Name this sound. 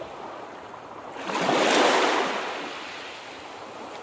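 sea waves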